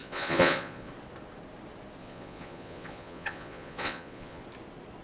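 Hair rollers and their metal roller clips being handled: a short clatter about half a second in, then two sharp clicks around three and a half seconds in.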